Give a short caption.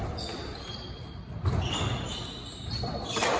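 A rally on a squash court.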